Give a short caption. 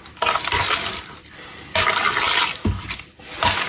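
A spoon stirring chicken pieces through a thick yogurt, black pepper and salt marinade in a plastic bowl.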